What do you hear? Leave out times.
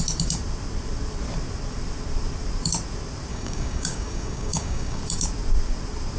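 Computer mouse buttons clicking at irregular intervals, some clicks in quick pairs.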